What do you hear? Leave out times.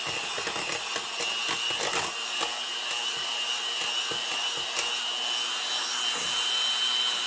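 Electric hand mixer beating mashed banana into a butter and egg mixture in a stainless steel bowl.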